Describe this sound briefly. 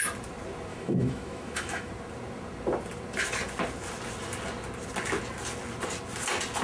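Unpacking handling sounds: items lifted out of a cardboard box and set down on a table, heard as a scatter of separate knocks and rustles with quiet in between.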